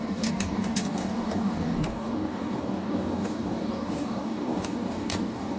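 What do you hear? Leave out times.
Power tool cutting metal.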